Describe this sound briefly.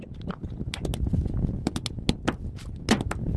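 A claw hammer strikes a small copper-wound coil from a microwave oven against concrete, knocking it apart to free the copper winding. The knocks are sharp and irregular, some single and some in quick rattling clusters.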